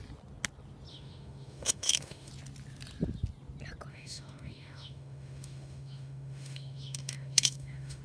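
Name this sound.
bird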